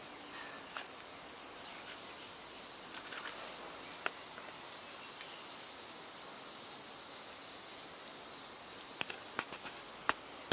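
Steady high-pitched chirring of an insect chorus, with a few faint clicks and taps near the end.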